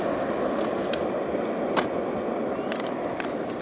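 Skateboard wheels rolling over rough asphalt: a steady grinding rumble, with a few faint clicks, the clearest about two seconds in.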